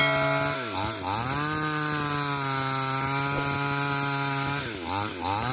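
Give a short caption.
Petrol chainsaw ripping lengthwise through an old coconut palm log at full throttle.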